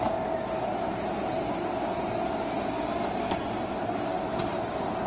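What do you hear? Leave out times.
A metro train standing at a platform with its doors open: a steady hum from the train and station.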